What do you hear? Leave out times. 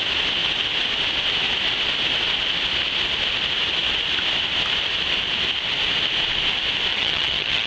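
Waterfall pouring over a dam spillway and rushing through rocky rapids below: a loud, steady rush of water.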